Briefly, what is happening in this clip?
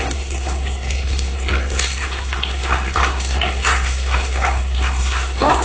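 Several puppies eating raw minced meat from a plate.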